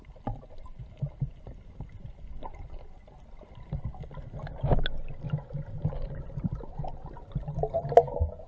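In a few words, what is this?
water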